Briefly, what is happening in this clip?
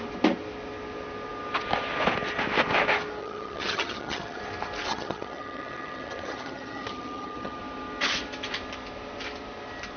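Steady hum of several held tones from a running 12-volt power supply (an IntelliPower 9100 converter-charger), which is a little noisy. Over it come knocks and rattles of wooden panels and hardware being handled.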